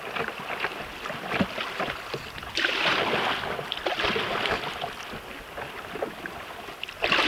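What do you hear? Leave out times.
River water rushing and splashing against a foam kayak's hull as it runs small rapids, with irregular slaps and splashes.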